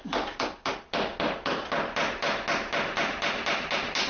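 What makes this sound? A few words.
hammer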